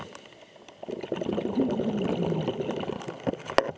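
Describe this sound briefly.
Scuba diver breathing through a regulator underwater.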